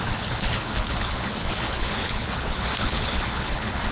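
Burning charcoal crackling, with irregular short, sharp pops over a low steady hiss.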